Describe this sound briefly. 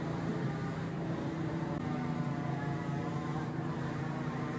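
A small engine running steadily at a constant pitch, its hum growing gradually louder.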